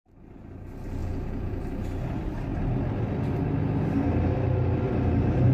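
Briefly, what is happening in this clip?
Mercedes-Benz Citaro single-deck bus heard from inside the passenger saloon: its engine and drivetrain run steadily, the engine note shifting up and down.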